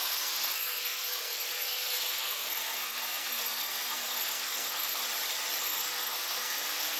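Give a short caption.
Handheld electric angle grinder running against a metal pressure-washer nozzle tip held in a vise, grinding it down with a steady high whine.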